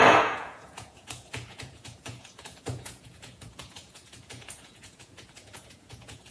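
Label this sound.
hands patting meat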